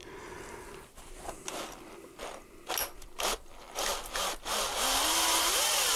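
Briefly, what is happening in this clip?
Power drill with a 5 mm bit boring a hole through a motorcycle handlebar, for the switch housing's anti-twist pin. A few sharp clicks come first.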